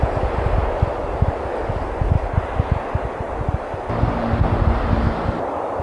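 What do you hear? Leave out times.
Outdoor wind, with gusts rumbling against the microphone.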